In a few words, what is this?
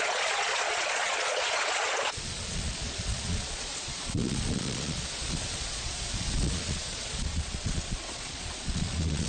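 stream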